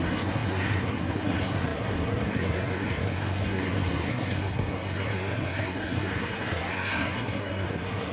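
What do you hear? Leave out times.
Freight train of loaded gondola cars rolling past with steady wheel and rail noise.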